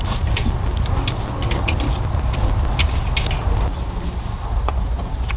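Irregular metallic clicks and clinks from a socket wrench and engine parts being handled, over a steady low rumble.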